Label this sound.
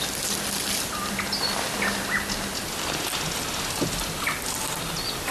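bird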